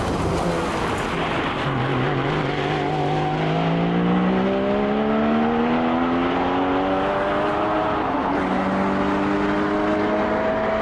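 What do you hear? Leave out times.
Porsche Cayman GT4's 3.8-litre flat-six engine pulling hard.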